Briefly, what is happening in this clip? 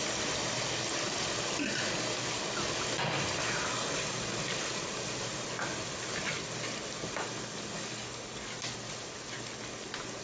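Chicken and bora long beans sizzling in a frying pan, stirred with a spatula that scrapes and clicks against the pan. A few sharper knocks of the spatula on the pan stand out.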